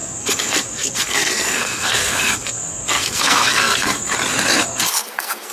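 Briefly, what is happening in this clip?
A steel concrete edging tool scraping back and forth along the edge of wet concrete to round it off, under a steady high-pitched insect drone.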